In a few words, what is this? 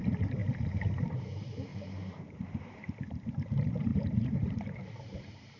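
scuba bubbles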